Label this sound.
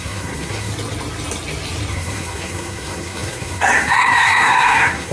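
rooster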